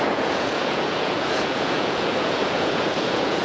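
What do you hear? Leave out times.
Steady wash of sea waves on the shore, with wind on the microphone.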